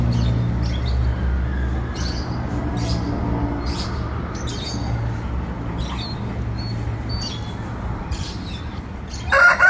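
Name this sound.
rooster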